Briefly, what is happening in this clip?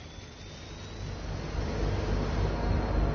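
Electric motor and propeller of a Turnigy Piaget foam indoor RC aerobatic plane running.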